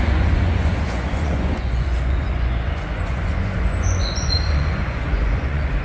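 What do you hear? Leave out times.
Outdoor ambience: a steady low rumble.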